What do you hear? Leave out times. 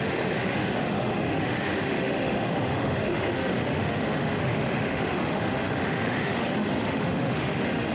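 Double-stack intermodal container well cars of a freight train rolling past, steel wheels rumbling and clattering on the rails.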